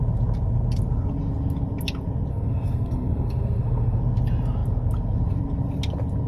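Steady low rumble inside a parked car's cabin, with a few light clicks of a plastic spoon against a cup of mashed potatoes as he eats.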